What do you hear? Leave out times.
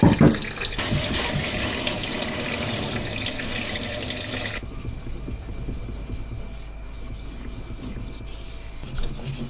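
Steel knife blade rubbed back and forth on wet Japanese whetstones: gritty, rasping sharpening strokes, with sink water running part of the time.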